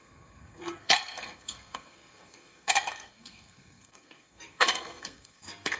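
Steel clinks: a perforated steel skimmer knocking against a steel strainer bowl as deep-fried dough snacks are tipped into it. Four sharp clanks with a short ring, a second or two apart.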